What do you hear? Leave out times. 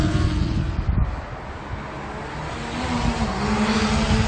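DJI Mavic Air 2 quadcopter flying fast in sport mode.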